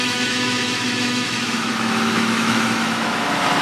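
John Deere 6850 self-propelled forage harvester running under load while chopping maize: a steady, loud engine and machinery drone with several constant whining tones. Near the end the main tone steps slightly higher.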